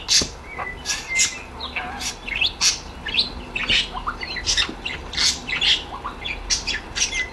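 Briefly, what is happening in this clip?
Pet budgerigars calling.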